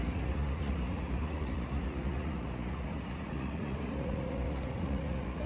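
A steady, low rumble of background noise, with a faint steady hum joining it about four seconds in.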